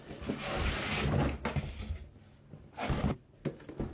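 Cardboard scraping and rubbing as a boxed kit is slid out of a tight cardboard shipping carton, a long scrape in the first second and a half, then a few short knocks near the end.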